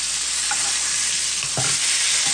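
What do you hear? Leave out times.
Beef steak sizzling as it sears in oil in a nonstick frying pan.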